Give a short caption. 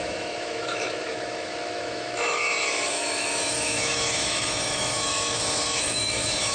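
DeWalt DW758 8-inch bench grinder running with a steady hum.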